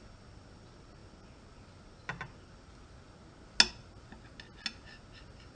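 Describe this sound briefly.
Knife blade clinking against a ceramic plate while a soft frosted cake is sliced.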